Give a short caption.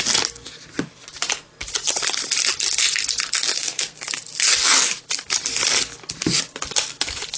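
2019 Topps Heritage baseball card pack wrappers being torn open and crinkled by hand, in irregular bursts of rustling with short pauses.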